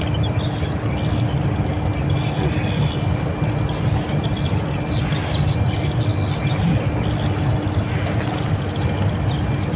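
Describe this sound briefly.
Outdoor ambience: a steady high-pitched insect drone with scattered faint bird chirps, over a steady low hum and even background noise.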